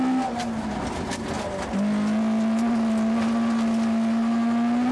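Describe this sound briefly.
Toyota Corolla GT 1600 rally car engine heard from inside the cabin, held at high, steady revs under full throttle. The revs drop and climb back several times as the car lifts and shifts, with short throttle blips in the later part.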